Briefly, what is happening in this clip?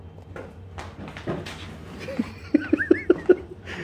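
A dachshund playing with a cardboard box of aluminum foil on a hardwood floor: scattered knocks, clicks and rattles.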